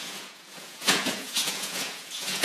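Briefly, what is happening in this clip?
A dog biting and pawing a foil balloon: irregular crinkling, rustling and knocks.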